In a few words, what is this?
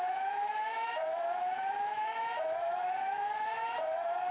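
siren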